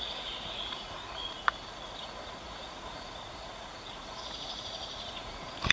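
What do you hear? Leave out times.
Outdoor rural ambience: faint, high-pitched chirping over a steady background hiss, with a few short sharp clicks.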